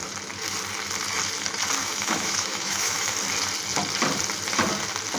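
Boiled corn kernels frying in hot oil with chillies, garlic and capsicum, sizzling steadily, while a spatula stirs them with short scrapes now and then.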